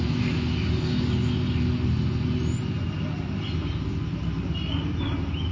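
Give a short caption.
SGG industrial sewing machine running steadily as it sews long basting stitches.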